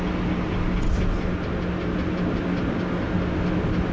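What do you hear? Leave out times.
Steady low mechanical hum with a constant tone, like household ventilation running.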